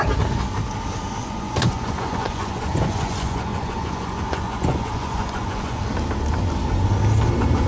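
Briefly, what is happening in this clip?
A car heard from inside the cabin while driving.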